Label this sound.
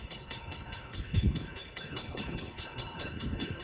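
crossing bell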